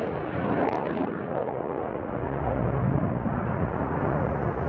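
Jet aircraft flying a display pass, a steady rushing engine noise that is heavy in the low end; its higher hiss fades during the first second or so.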